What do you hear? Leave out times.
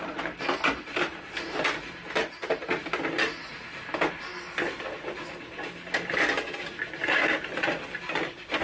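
Paper being handled in the plastic input tray of an HP DeskJet 3750 printer: irregular rustling, rubbing and light clicks of paper sheets and plastic parts.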